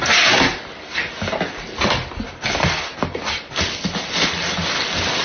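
Cardboard shipping box being opened by hand: flaps pulled back, then the plastic wrapping around the bag inside handled, giving a run of irregular crackles, rustles and light knocks.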